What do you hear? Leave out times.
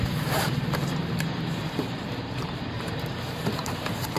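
Cardboard box being opened by hand: scattered clicks, scrapes and rustles of flaps and packing, over a steady low hum.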